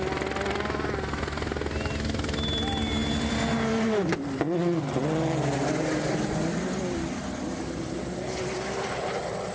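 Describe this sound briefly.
Helicopter rotor chopping steadily overhead while a gravel rally car's engine passes.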